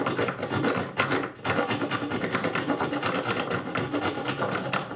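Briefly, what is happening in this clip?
Coarse hand file rasping back and forth inside a screw hole in a wooden vise jaw liner, enlarging the hole so the vise screw can pass through.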